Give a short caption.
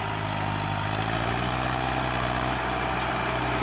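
Mahindra Arjun 605 tractor's diesel engine running under load as it pulls a fully loaded sugarcane trolley.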